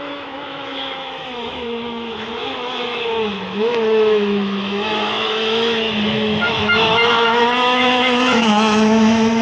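Rally car engine at high revs, its pitch rising and dipping as the car accelerates, changes gear and brakes. It grows louder, is loudest in the last few seconds, and cuts off abruptly about nine and a half seconds in.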